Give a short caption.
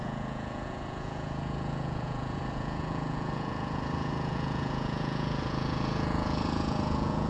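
Airsoft electric AR-15 replica rifle firing: a full-auto burst of about a dozen rapid snapping shots.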